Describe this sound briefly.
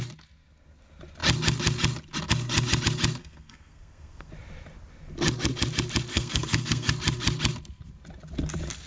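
Airsoft rifle firing full-auto bursts.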